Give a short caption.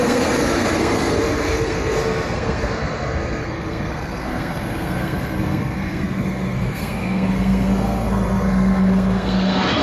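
Jet airliners on approach, heard in three back-to-back passes. First an Airbus A321neo's engine noise passing overhead with a falling whine.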